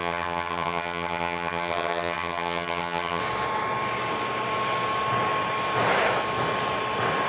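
Steinel heat gun running steadily, its fan blowing a constant rush of hot air with a steady whine, heating vinyl wrap film so it shrinks around a corner.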